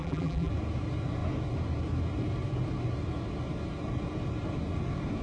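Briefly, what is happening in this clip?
NYC subway F train running through a tunnel, heard from on board: a steady, loud rumble of wheels on track.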